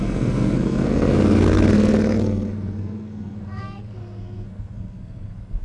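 A car's engine accelerating hard past, growing loud to a peak about one and a half seconds in, then fading to a lower drone as the car pulls away.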